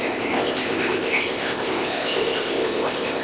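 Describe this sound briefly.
Carousel in motion: a steady rolling, rumbling ride noise with long held tones that step slowly up and down in pitch.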